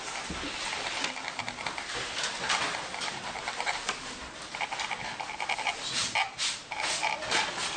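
Graphite pencil scratching on paper in a run of short, irregular strokes, close by.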